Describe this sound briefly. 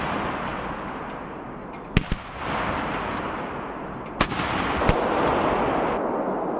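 Towed field howitzers firing.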